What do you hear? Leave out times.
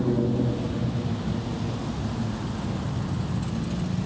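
Engines of classic cars running as they drive away along the road, over a steady wind rumble on the microphone.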